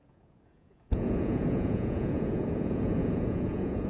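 Hot-air balloon's propane burner firing overhead: a loud, steady rushing blast that starts abruptly about a second in and holds.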